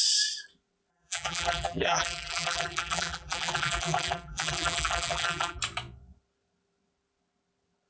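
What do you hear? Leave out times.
Typing on a computer keyboard.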